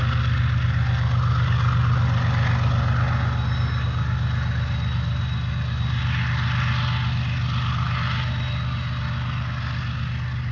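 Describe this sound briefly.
GE-built TE33A diesel locomotive engines running with a steady low drone, along with the rumble of a freight train's wheels on the rails. The sound fades slowly as the train moves away.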